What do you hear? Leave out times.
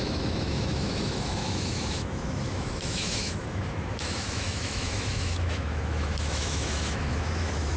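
Airbrush hissing in short spurts as its trigger is pressed and released, with brief breaks between sprays. A low rumble comes and goes underneath.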